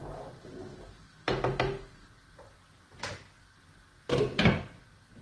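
Cookware and utensils clattering: a pot lid and a metal skimmer knocking against pots and the counter in a few sharp clanks, loudest as two quick pairs about a second and a half and four and a half seconds in.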